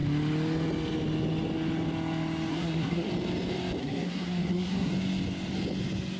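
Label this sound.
pickup truck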